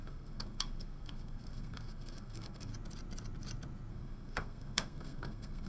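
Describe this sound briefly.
Scattered light clicks and taps of plastic standoffs being pressed and fitted onto a Raspberry Pi circuit board, at irregular intervals over a low steady hum.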